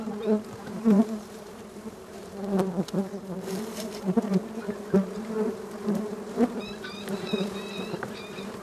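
Swarm of small honeybees buzzing steadily around their open comb as they are smoked and pushed aside with a gloved hand. Scattered clicks and rustles are heard through it.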